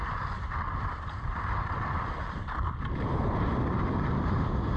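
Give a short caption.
Wind rushing over an action camera's microphone during a fast descent on a groomed ski slope, with a steady hiss of edges sliding on packed snow.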